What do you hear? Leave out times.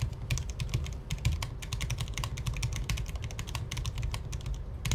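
Fast touch-typing on a Cherry MX 10.0N RGB low-profile mechanical keyboard with MX Low Profile Speed switches.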